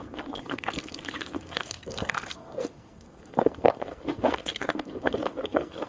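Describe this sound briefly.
Close-miked eating of wide glass noodles in a thick spicy sauce: wet slurping and chewing, with a dense, irregular run of mouth clicks and smacks.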